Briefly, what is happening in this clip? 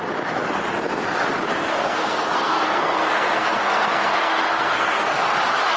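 Fireworks display.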